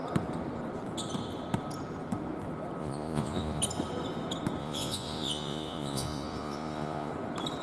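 Basketball being dribbled on a hardwood court, with sharp ball bounces and bursts of high sneaker squeaks as players cut and stop during live play.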